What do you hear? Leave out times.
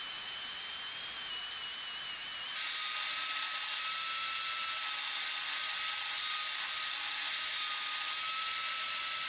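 Angle grinder clamped in a vise, running a sanding disc with a high whine while a forged spring-steel spoon is sanded against it.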